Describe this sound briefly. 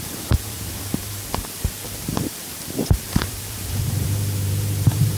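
A low steady hum with a few sharp knocks over it.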